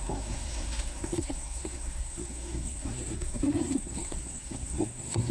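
Low rumbling handling noise from a rifle-mounted scope camera, with a faint steady high whine, then one sharp air rifle shot about five seconds in.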